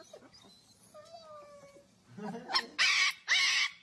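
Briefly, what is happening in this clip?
Husky puppy whimpering faintly.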